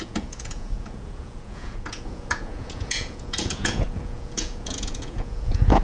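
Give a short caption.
A hand ratchet clicks in irregular bursts as bolts on the transmission case are run down and tightened. A few dull knocks come in between.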